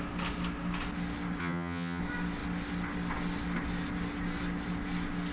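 A cloth rubbing on a glass door in quick, even strokes, smoothing frosted privacy film onto the glass, over a faint steady hum.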